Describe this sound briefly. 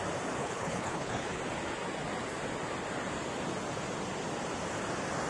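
Mountain stream and waterfall rushing over rocks: a steady, unbroken rush of water.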